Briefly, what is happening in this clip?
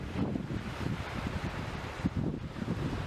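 Wind buffeting the microphone over small waves washing onto the shore: a steady rushing that swells in gusts.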